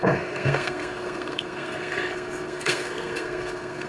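Small handling clicks of things moved about on a workbench over a faint steady hum, with one sharper click about three seconds in.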